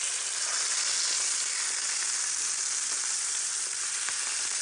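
Raw chicken breasts sizzling steadily in hot oil in a frying pan: an even high hiss with a few faint crackles.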